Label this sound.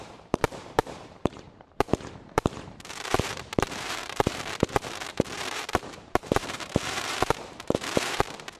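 fireworks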